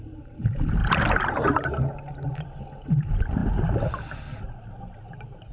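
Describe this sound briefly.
Scuba regulator breathing underwater.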